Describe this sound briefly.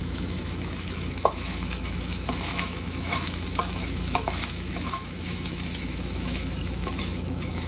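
Food sizzling in a frying pan.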